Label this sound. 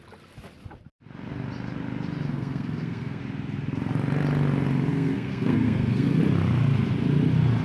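motorcycle traffic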